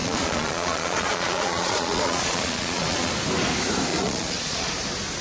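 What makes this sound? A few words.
pressure washer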